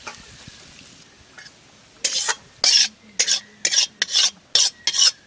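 A flat metal spatula scraping the last of a thick curry out of a metal wok (kadai) into a steel plate. About two seconds in, a run of about eight short, rasping scrapes begins, roughly two a second.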